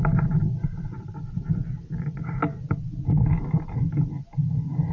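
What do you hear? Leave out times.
Low rumbling handling noise and rustling, as gear and leaves rub against the camera's microphone, with a few sharp knocks or clicks.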